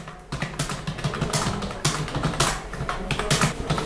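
Typing on a computer keyboard: keys clicking in quick, irregular succession, fading in from faint and growing louder.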